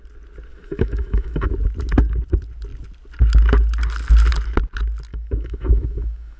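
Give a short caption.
Blizzard wind buffeting a small camera's microphone.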